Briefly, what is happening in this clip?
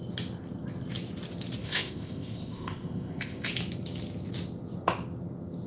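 Irregular sharp clicks and light knocks from food preparation at a kitchen counter, over a steady low hum.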